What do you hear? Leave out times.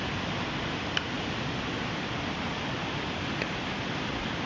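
A river in flood: a steady, loud rush of fast, muddy water pouring over and around boulders.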